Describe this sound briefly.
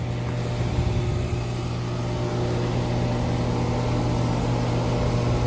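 Carrier heat pump outdoor unit running steadily just after start-up, its compressor and condenser fan giving a constant low hum.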